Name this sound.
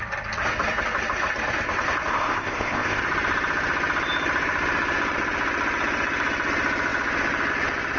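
diesel engine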